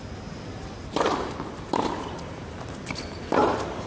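Tennis rally: three sharp racket strikes on the ball, the serve about a second in, the return under a second later, and the loudest shot a little before the end, over the low hush of the arena.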